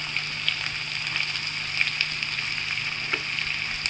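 Chopped onions dropped into hot oil in a kadai, sizzling steadily as they start to fry with whole spices, with occasional small crackles and light clicks as the spatula scrapes them in.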